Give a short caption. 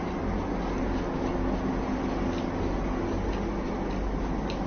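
Steady low rumble of background noise, with faint scattered clicks from someone eating fried fish with their fingers: picking at the fish and chewing.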